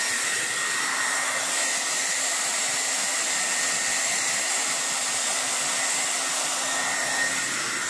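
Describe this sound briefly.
Hair dryer running steadily.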